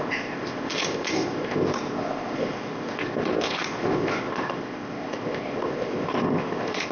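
Kitchen scissors snipping through a cooked king crab's shell: a string of sharp, irregular clicks and crunching snaps.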